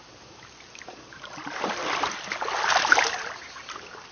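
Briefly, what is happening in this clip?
Water splashing and sloshing as a person wades and stoops in a shallow stream.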